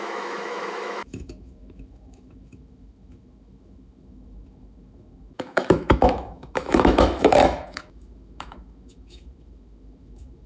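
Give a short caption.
Kitchen handling sounds.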